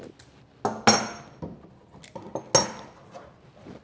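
Two sharp metallic clinks with a short ring, about a second in and again near three seconds, with a few light ticks between: small metal hardware or tools handled on a wooden workbench.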